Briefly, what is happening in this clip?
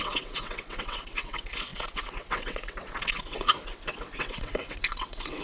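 Close-miked chewing of a mouthful of spicy tteokbokki: a dense, irregular run of small wet clicks and smacks.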